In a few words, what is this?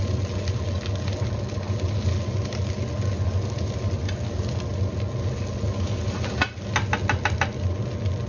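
frying food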